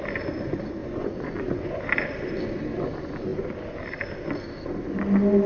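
Experimental acoustic improvisation: a grainy, scraping noise texture with scattered small clicks and faint squeaks. About five and a half seconds in, a steady low drone tone with overtones enters and grows louder.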